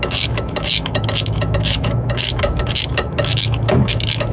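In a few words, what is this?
ratchet wrench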